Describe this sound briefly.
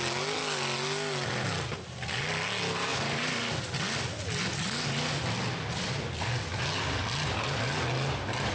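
Rock bouncer buggy's engine revving hard at full throttle up a steep dirt hill, its pitch repeatedly surging and falling as the revs rise and drop.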